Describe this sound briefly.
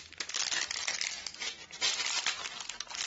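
Crinkly plastic accessory packet being crumpled and opened by hand.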